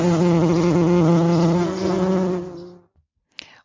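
A bee buzzing: one steady, slightly wavering drone that starts suddenly and fades out after about three seconds.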